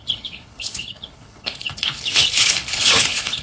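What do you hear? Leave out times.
Silkie chicks peeping softly and steadily, many short high cheeps.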